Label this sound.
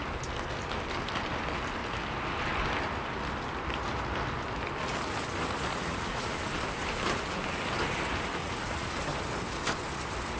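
rain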